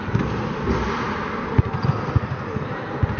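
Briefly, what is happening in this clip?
A basketball bouncing on a gym floor: a few scattered, irregularly spaced thuds over the steady background noise of a large hall.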